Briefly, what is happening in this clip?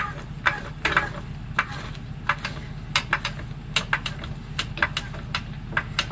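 Tools and metal hardware clinking and knocking during a car tire change, scattered short clicks over a steady low hum.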